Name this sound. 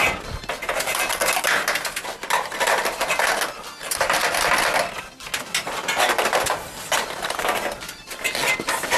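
fish tape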